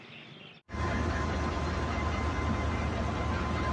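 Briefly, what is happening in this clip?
Small birds chirping faintly.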